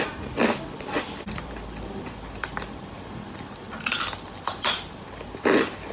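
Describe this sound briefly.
Bin Bin coconut-milk-flavoured rice crackers being bitten and chewed: a series of short crunches, spaced irregularly, with quieter chewing between them.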